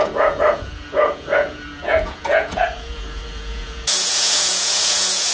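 A dog barking repeatedly in quick, short barks. About three and a half seconds in, a loud steady hiss starts abruptly and cuts off suddenly about two seconds later.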